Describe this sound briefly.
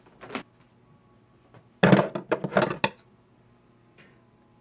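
Raw 6 mm hemp rope being worked by hand, pulled through the fist, as part of treating new rope. It gives short loud rubbing bursts.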